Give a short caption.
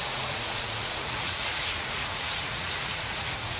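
An IndiGo ATR 72 turboprop's two engines at takeoff power during its takeoff roll: a steady, loud propeller drone with a low hum underneath.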